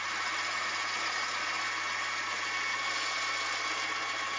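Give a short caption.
Milling machine running.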